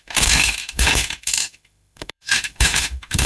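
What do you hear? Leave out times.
Gumball machine's metal crank turned by hand over and over, each turn a cluster of ratcheting clicks with gumballs clattering down the chute.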